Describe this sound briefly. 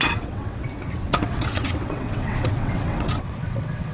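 Metal spoon clinking and scraping in a stainless-steel mixing bowl as a salad is stirred: a string of irregular sharp clinks.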